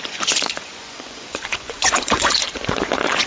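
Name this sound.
kayak paddle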